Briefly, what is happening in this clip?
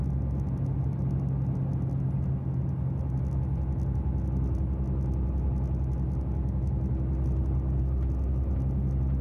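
Heavy truck's diesel engine and road noise heard from inside the cab while cruising, a steady low drone.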